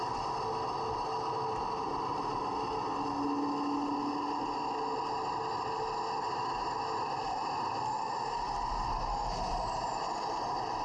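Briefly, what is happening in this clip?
1/16-scale Heng Long T-90 RC tank driving, its electric drive motors and gearboxes whining steadily, with the pitch shifting slightly as it manoeuvres.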